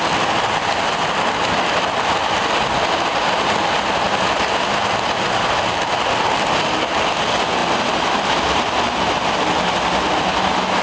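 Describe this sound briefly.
Lionel model trains running on a layout, with a steady, even rolling noise from the metal wheels on the rails and the motors.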